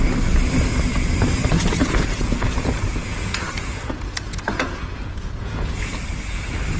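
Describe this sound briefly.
Mountain bike rolling along a dirt forest singletrack: a steady low rumble of tyres and air on the handlebar-view microphone, with scattered clicks and rattles from the bike over roots and bumps.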